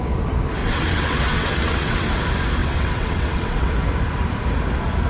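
Steady hissing noise over a low background rumble. The hiss jumps louder and brighter about half a second in and carries on.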